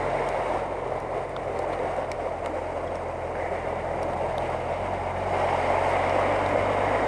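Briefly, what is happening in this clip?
Off-road 4x4 engine running under load while wading through shallow water, with the rushing splash of water thrown up around the truck.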